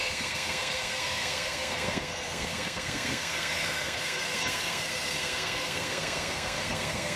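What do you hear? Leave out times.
Jet airliner taxiing: the turbofan engines' steady whine, with several held high tones over a rumble.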